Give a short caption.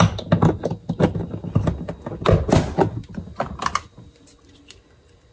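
Plastic hooks being snapped into a plastic toy play-truck wall and plastic toy utensils hung on them.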